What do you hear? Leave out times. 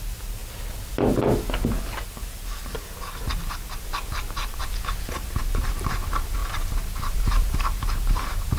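Two-part five-minute epoxy being stirred with a stick in a small paper cup.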